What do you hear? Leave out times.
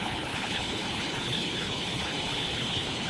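Fast-flowing muddy floodwater rushing and churning through a swollen stream channel: a steady, continuous rush of water.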